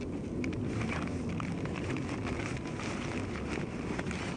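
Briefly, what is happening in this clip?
Strong wind buffeting the microphone as a steady low rumble.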